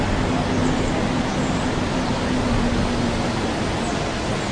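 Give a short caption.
Steady outdoor city noise: the hiss of distant road traffic.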